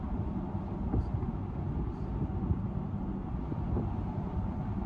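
Steady road and engine noise of a moving car, heard from inside the cabin, with a low even drone.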